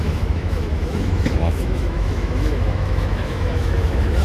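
Street ambience: a steady low rumble of a car moving off slowly, with a crowd of people chatting in the background.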